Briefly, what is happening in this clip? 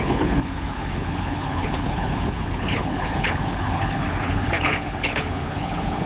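Shantui crawler bulldozer's diesel engine running steadily under load as it pushes wet earth, with a few brief clanks.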